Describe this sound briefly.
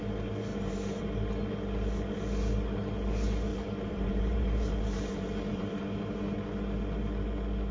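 Homemade bench grinder powered by a washing-machine motor, humming steadily as it spins a grinding wheel and a wire brush wheel.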